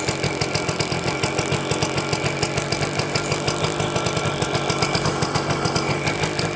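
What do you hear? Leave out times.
Suzuki AX100's 100cc single-cylinder two-stroke engine idling just after a kick start, a steady rapid popping beat from the exhaust.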